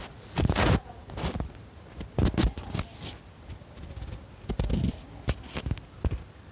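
Spatula scraping and knocking against the inside of a cooking pot while onions are stirred. The strokes are short and irregular and come in small clusters, with quiet between them.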